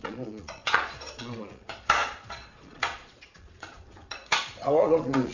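Cutlery clinking and scraping against plates as people eat fast, with several sharp clinks.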